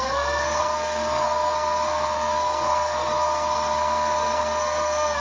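Golden Motor HPM 10 kW dual-stator PMSM electric motor spinning free on a bench under an EZ-B72800 sinewave controller: a whine of several tones that finishes rising as it spins up, holds steady, then starts falling near the end as the throttle is released and it winds down.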